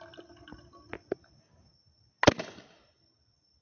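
A single sharp bang about two and a half seconds in, with a short trailing rush, as a drop of alcohol vaporised inside a sealed plastic bottle is ignited by a gas lighter's spark. A few faint clicks come before it.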